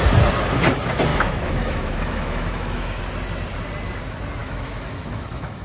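Scania P360 8x4 truck's diesel engine pulling away and receding, its sound fading steadily. Two sharp knocks come about half a second in.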